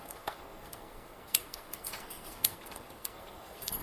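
Scattered small clicks and taps of a precision screwdriver and tiny parts on an opened iPhone 6 as its logic board is taken out. A handful of separate clicks, with a quick cluster of them near the end.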